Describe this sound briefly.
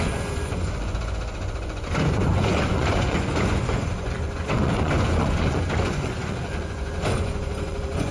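Automated side-loader garbage truck running, with repeated knocks and clanks from its body and arm.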